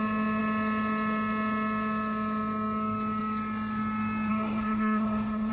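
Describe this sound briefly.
Stainless steel pepper milling machine (grinder) running at a steady speed, giving a loud, even hum with several high whining tones. Dried red chili peppers are being fed in to be ground into powder.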